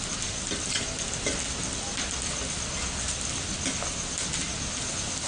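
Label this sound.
deep frying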